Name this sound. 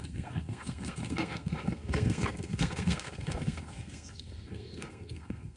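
footsteps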